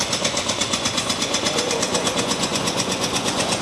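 A machine's engine running with a fast, even pulse over steady city street noise.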